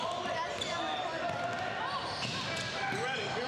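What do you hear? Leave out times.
Basketball game sounds in an echoing gym: many overlapping, indistinct voices from players and spectators, with a ball bouncing on the hardwood and a couple of short, high sneaker squeaks early on.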